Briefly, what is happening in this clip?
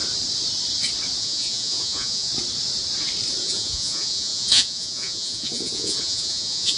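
Spyderco Byrd Harrier 2 back-lock folding knife being worked.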